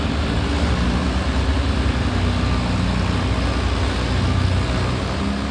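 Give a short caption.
A Case 700 pulling tractor's engine runs steadily at the sled.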